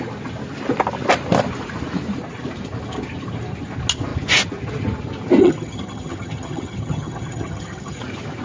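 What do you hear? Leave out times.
Scattered metallic clicks and knocks of hand tools worked on a car's rear wheel hub nut, with a socket and bar on the nut.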